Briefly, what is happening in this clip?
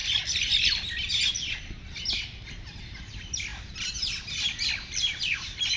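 Common mynas giving a dense, continuous chatter of harsh squawks and chirps: the aggressive calling of a myna fight.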